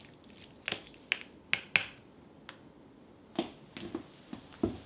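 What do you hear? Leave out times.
Metal fork clicking and scraping against a thin plastic container as it breaks up set jelly with diced grapes, in irregular sharp clicks and small knocks.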